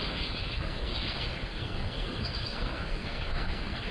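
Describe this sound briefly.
Outdoor ambience on a camera-trap microphone: a steady low hiss.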